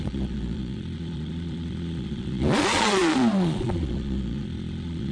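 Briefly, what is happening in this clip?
2020 BMW S 1000 RR M's inline-four engine revved in neutral.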